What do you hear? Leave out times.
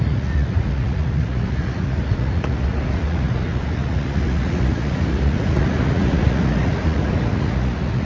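Wind buffeting the microphone: a steady low rumble that keeps rising and falling in strength, over a fainter even rush.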